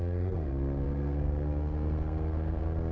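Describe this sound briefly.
Yamaha R15 V3's 155 cc single-cylinder engine through a LeoVince GP Corsa carbon short exhaust, accelerating hard through the gears.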